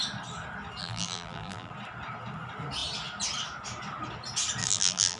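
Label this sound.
animal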